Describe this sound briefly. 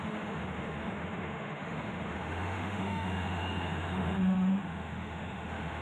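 Massey Ferguson tractor's diesel engine working hard under load, straining to drag a heaped sand trolley through soft sand.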